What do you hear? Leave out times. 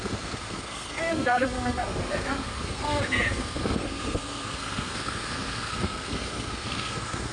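Ride on a motorcycle on a wet road.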